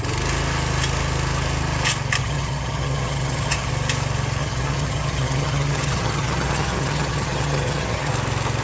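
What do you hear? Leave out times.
Small rototiller engine running hard.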